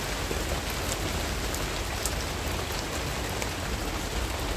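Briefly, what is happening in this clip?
Steady rain falling on palm fronds and garden foliage, an even hiss with the patter of drops.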